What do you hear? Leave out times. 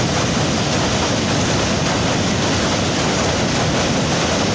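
Passenger train crossing a steel truss railway bridge overhead.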